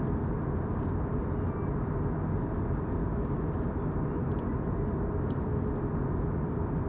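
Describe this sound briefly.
Steady cabin noise inside an Airbus A320 in flight: an even rush of engine and airflow noise, heaviest in the low range, with a faint constant hum and no change throughout.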